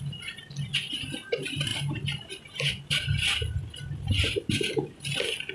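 Dry cement chunks crumbling and breaking in the hands, with crumbs and powder falling onto a heap of cement dust: an irregular run of gritty crunches and soft patters, several a second.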